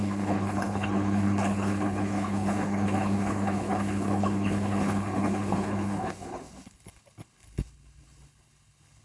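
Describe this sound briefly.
Midea front-loading washing machine turning its drum: a steady motor hum over the churn of wet laundry tumbling.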